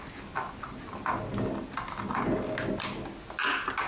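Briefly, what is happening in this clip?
Plastic parts of a Dyson V10 cordless vacuum being handled and fitted back together by hand: irregular clicks, knocks and scrapes as the battery pack is seated on the motor body.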